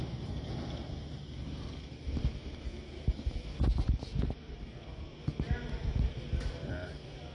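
Indistinct background voices and steady hall noise, broken by a scatter of short knocks and thumps, the loudest about three and a half seconds in.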